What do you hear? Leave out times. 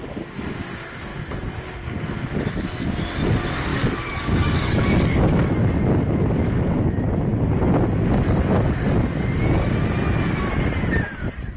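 Range Rover's 4.4-litre V8 working hard as the 4x4 drives through deep mud.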